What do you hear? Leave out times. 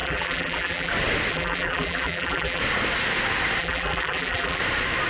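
Steady murmur of a fireworks crowd over a noisy wash.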